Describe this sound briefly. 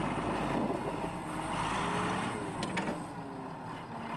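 LM 840 wheel loader's diesel engine running under load as the machine works snow with its bucket.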